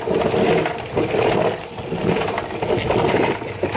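Hard plastic wheels of a child's ride-on toy car rolling over rough concrete, with a continuous grainy rattle that surges and eases irregularly.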